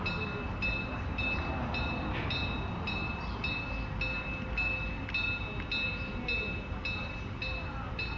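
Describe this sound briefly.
The Molli narrow-gauge (900 mm) steam locomotive approaching along street-running track, its sound slowly growing louder, with an evenly repeated ringing throughout. Passers-by chat in the background.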